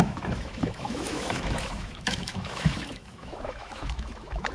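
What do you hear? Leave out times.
Double-bladed paddle dipping and splashing through calm water as a plastic sit-on-top kayak is paddled, with irregular sharp knocks of gear and paddle against the hull.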